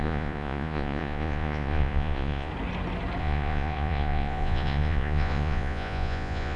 Wasted Sounds of an old harbor that is transformed into a residential area.